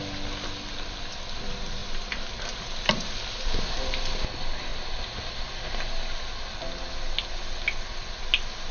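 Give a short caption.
Breaded potato rolls shallow-frying in vegetable oil, a steady sizzle and crackle of hot oil, with a few sharp clicks.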